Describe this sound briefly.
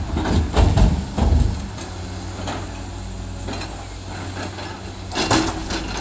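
Komatsu hydraulic excavator's diesel engine running steadily while its bucket works through broken rock, with rocks clattering and thudding in bursts.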